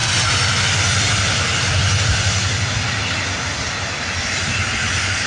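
Distant freight train running past, a steady low rumble with a hiss over it, slowly fading.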